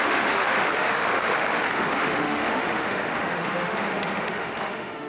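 Large audience applauding, the clapping slowly dying down and cutting off abruptly near the end.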